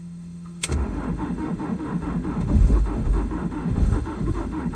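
A steady low hum with the ignition on, then, a little under a second in, a sharp click as the starter engages and the BMW E46's 204D4 2.0-litre four-cylinder turbodiesel cranks and fires in a cold start. The engine then runs rough and uneven, its loudness rising and falling.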